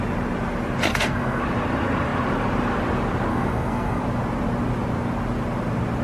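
Steady low mechanical hum of running machinery, with a short, sharp high-pitched clink about a second in.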